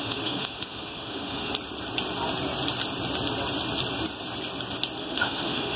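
Chopped garlic sizzling in hot oil in a nonstick kadai: a steady fizzing hiss dotted with small pops, with a sharper tap right at the end.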